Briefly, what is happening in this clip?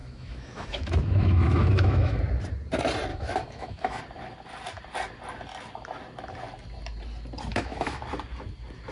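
Irregular light clicks and taps throughout.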